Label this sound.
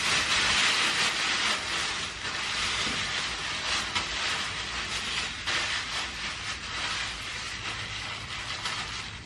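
plastic bag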